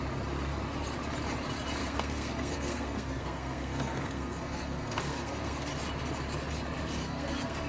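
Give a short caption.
ATV (quad bike) engines running steadily as the bikes ride along a bumpy dirt trail, with a rough rumble and noise that do not let up.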